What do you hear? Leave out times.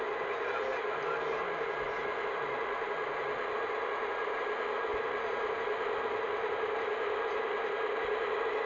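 O-scale model of an Electroputere OSE A-558 diesel locomotive running: a steady hum of several tones with little bass.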